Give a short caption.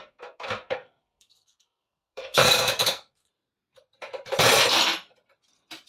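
Stainless-steel cutlery clattering and jangling as handfuls of forks, spoons and knives are put into a stainless-steel cutlery drainer, in repeated bursts with short pauses between.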